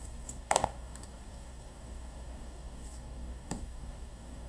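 A few light clicks and taps from small fly-tying tools handled at the vise: one sharp click under a second in and a fainter one a little past halfway, over a low steady hum.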